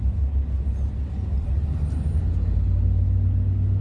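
Steady low rumble of a bus on the move, heard from inside the cabin: engine drone and road noise.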